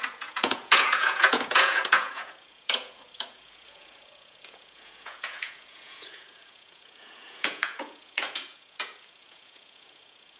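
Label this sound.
drill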